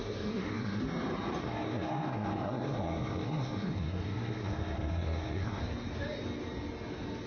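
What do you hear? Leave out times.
Steady low rumble of a Spaceship Earth ride vehicle moving slowly along its track through the dark ride, with indistinct voices over it and a couple of sharp clicks.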